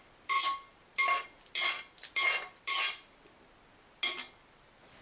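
A utensil scraping and knocking against a frying pan as the last of the sour cream sauce is scraped out onto the meatballs. There are about seven short strokes with a slight metallic ring, roughly two a second, then a last one about four seconds in.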